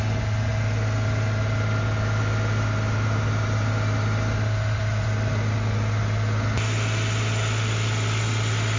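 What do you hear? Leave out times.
IHC 353 tractor's diesel engine running at a steady, unchanging pace while the tractor drives along the road, heard loud from the driver's seat.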